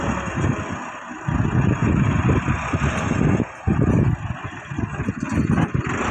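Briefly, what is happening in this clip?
Massey Ferguson tractor's diesel engine running while working soil, its pitch and loudness rising and falling with the throttle.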